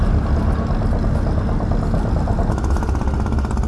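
A boat's engine running steadily at low level, a low hum with a rapid fine ticking that comes through in the second half.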